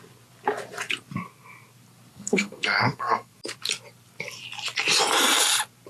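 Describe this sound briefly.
Close-miked biting and chewing of a jus-dipped sandwich, with many small wet mouth clicks.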